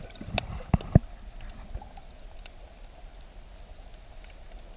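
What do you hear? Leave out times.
Muffled underwater sound picked up by a camera held below the surface: a steady low wash of water with sharp knocks and clicks.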